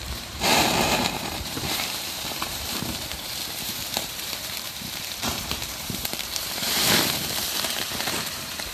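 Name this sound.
grilling food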